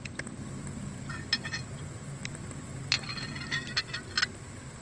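Glazed ceramic pieces of a pet drinking fountain clinking together as a hand shifts the loose ceramic leaf against the spout: a short run of light, ringing clinks about a second in and a longer run from about three seconds in, over a steady low hum.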